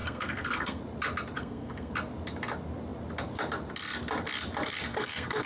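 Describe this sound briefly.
Ratchet wrench clicking as battery terminal bolts are tightened down. A few scattered clicks come first.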